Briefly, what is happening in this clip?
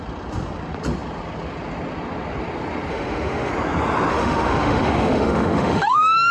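Volvo fire engine turning out: its engine and road noise grow louder.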